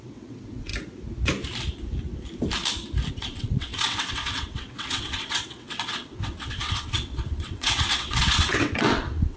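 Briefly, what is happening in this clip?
A 3x3 speedcube being turned very fast.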